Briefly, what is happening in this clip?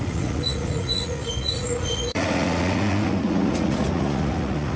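An old bus's diesel engine running under load as the bus drives along.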